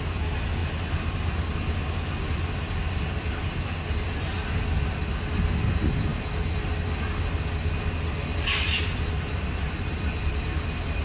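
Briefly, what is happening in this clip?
Indian Railways express coaches rolling past on arrival, a steady low rumble of wheels on the track.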